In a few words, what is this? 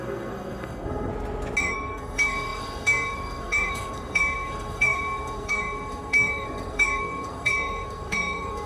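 locomotive bell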